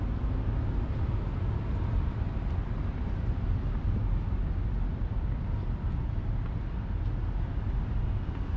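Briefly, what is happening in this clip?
Steady city street ambience: a continuous low rumble of road traffic.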